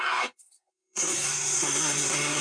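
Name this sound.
lathe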